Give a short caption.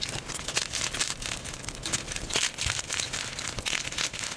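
Hands crushing and crumbling chunks of gym chalk: dense, crunchy crackling.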